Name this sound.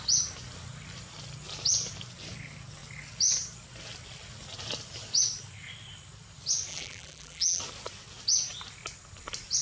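bird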